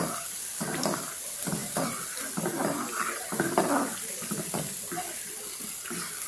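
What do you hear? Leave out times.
A ladle stirring payasam in an aluminium pot: irregular sloshing of the thick liquid with the ladle scraping and now and then tapping against the pot.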